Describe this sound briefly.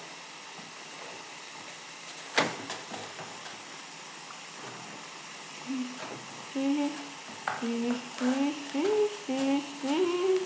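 A girl humming a wordless tune in a small tiled bathroom, over the faint steady rush of a bathtub filling with water.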